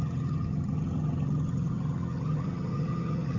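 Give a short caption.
Kawasaki ZX-14 inline-four idling steadily through a short stainless-steel aftermarket shorty exhaust.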